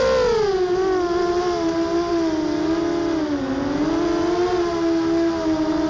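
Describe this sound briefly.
Lumenier QAV250 FPV racing quadcopter's brushless motors and propellers whining.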